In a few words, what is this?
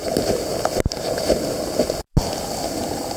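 ambient noise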